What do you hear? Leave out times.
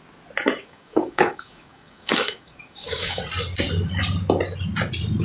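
Chewing and mouth smacks as a man eats fried rice by hand, with small scattered clicks.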